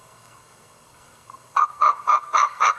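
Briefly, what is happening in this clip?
Wild turkey yelping.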